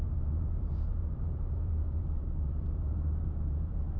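Classic Mini's four-cylinder A-series engine heard from inside the cabin while cruising at a steady speed: an even low drone with road noise, no revving or gear change.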